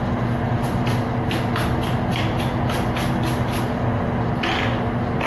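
Quick, short scratchy strokes of a hair brush across short hair, about three a second, then two louder strokes near the end, over a steady electrical fan hum.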